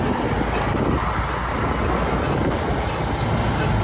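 Small cargo truck's engine running as it drives off along a dirt lane: a steady low rumble.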